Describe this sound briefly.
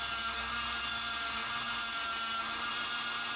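High-speed rotary tool running steadily with a fixed whine, its 80-grit 3M plastic abrasive bristle disc rubbing and scraping against the surface of a metal ring to strip it back.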